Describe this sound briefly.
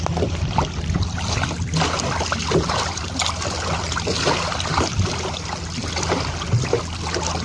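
Water rushing and splashing against the hull of a small outrigger sailing boat under way.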